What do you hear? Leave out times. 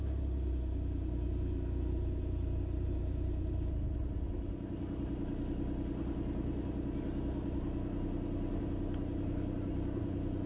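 Daihatsu Mira rollover car's engine heard from on board, revs rising and falling a few times at low speed.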